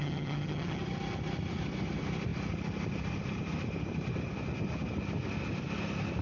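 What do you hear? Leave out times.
Vehicle travelling at speed along a highway: steady engine, road and wind noise, with a faint whine rising slowly as it gathers speed.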